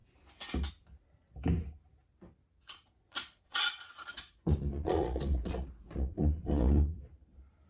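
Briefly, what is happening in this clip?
Bar clamps and hardwood blocks being handled on a workbench as a glued inlay is clamped up.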